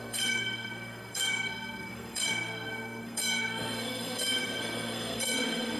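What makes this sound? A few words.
crossing bell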